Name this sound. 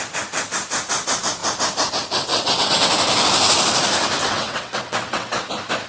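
steam locomotive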